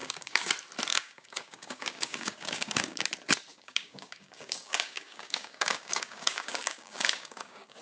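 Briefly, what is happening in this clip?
Plastic toy packaging and sellotape being crinkled and torn off by hand in quick, irregular bouts of rustling.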